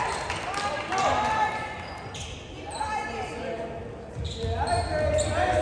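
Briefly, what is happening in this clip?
Players and spectators calling out in a large gym, with a few thuds of a volleyball bouncing on the hardwood floor.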